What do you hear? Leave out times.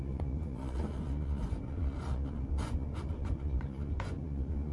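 Cats' claws scratching and tapping on a cardboard cat castle as they bat at a ribbon wand toy, with a few scattered light clicks over a steady low rumble.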